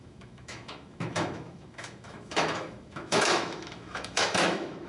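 Dryer front panel knocking and rattling against the dryer cabinet as it is set onto the cabinet's tabs: a string of short knocks, the loudest about three and a half and four and a half seconds in.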